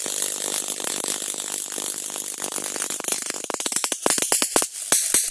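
High-voltage arc from an oil-immersed X-ray transformer fed through a variac and ballast at about 10 volts input. First comes a steady fizzing crackle of a small arc. About three and a half seconds in it breaks into loud, sharp spark cracks, several a second, as the arc jumps to a tool brought up to the pot.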